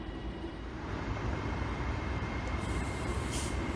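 LNER Azuma Class 801 electric train, two units coupled, running into the platform with a low rumble and a steady high whine, and two short hisses near the end. Before it, about the first second holds a Northern Class 331 electric unit running in.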